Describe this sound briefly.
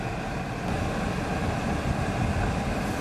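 Steady drone of an idling vehicle engine close by, holding several constant tones.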